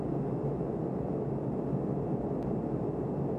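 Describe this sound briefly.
Steady cabin drone inside a McDonnell Douglas MD-80 airliner in flight: its rear-mounted Pratt & Whitney JT8D turbofans and the airflow past the fuselage, heard from a window seat.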